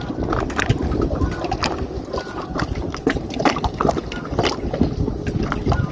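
Water splashing and sloshing around a small boat, with scattered light knocks and clicks over a steady low rumble.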